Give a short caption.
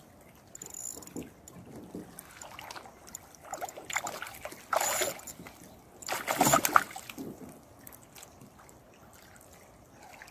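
Water splashing and trickling in irregular bursts as a hooked rainbow trout is lifted out of the water.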